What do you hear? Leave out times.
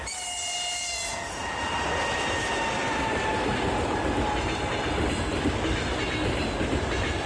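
EP20 electric passenger locomotive and its train approaching, growing steadily louder.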